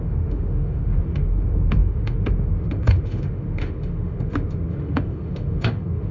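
A kitchen knife cutting a block of mochi into cubes on a thin plastic cutting board: sharp, irregular clicks and taps as the blade goes through and meets the board, the loudest about two and a half seconds in.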